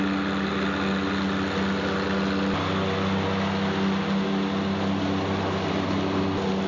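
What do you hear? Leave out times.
John Deere 1025R compact tractor's three-cylinder diesel running steadily under load, with the mower deck and the bagger's collection blower engaged.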